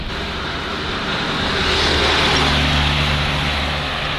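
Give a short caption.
Wind buffeting the microphone while a car passes on the road.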